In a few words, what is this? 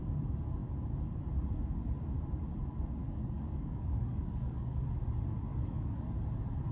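car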